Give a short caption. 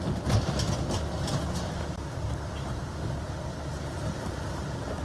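Komatsu D65E bulldozer's diesel engine running and working.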